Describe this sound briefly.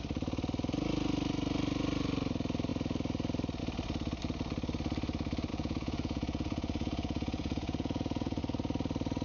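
Dirt bike engine running under way.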